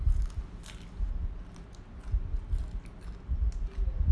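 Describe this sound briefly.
Chewing and crunching a mouthful of deep-fried grasshoppers.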